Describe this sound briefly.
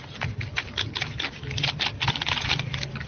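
Plastic toy trucks being handled in damp soil.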